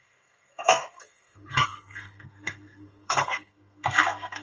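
A steel ladle clinking and knocking against metal cookware, about five separate short knocks. A low steady hum sets in about a second in.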